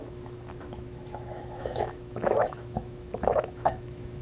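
Close-up mouth sounds of someone drinking water from a glass: a few short swallowing gulps, starting about two seconds in.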